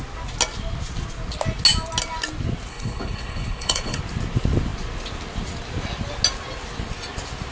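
Utensils and hands clinking against ceramic plates and bowls during a meal: a few scattered sharp clinks, the loudest about two seconds in, over a low rumble of handling.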